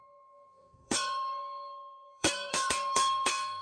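Old rusty circular saw blade, held up by hand and struck with a metal tool, ringing with a clear, lasting tone: one strike about a second in, then a quick run of five strikes. This clear ring is the 'tinido' test that marks the blade's steel as good for making knives.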